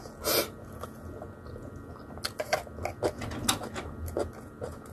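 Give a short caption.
Close-up eating sounds: chewing and mouth noises, mixed with irregular light clicks and scrapes of a plastic spoon in a small paper side cup.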